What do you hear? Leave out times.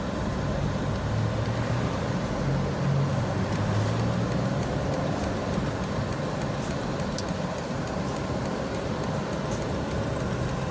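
2004 Chevy Impala driving, heard from inside the cabin: steady engine and road noise.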